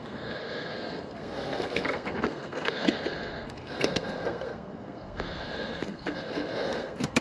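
Close nasal breathing in slow, repeated breaths with a faint whistle, and a few small handling clicks near the end.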